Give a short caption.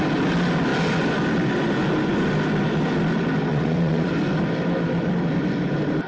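Small-block modified dirt race cars' V8 engines running at race speed through the turn, loud and continuous as several cars pass.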